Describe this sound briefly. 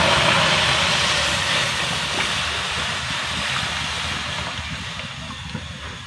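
Milk poured from a kettle through a plastic strainer into a metal pan on the fire: a steady splashing rush that slowly fades as the pour tails off.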